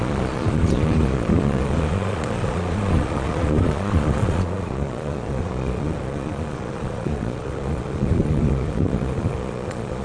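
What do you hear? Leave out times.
Wind buffeting the microphone in irregular low rumbles, over a steady low droning hum.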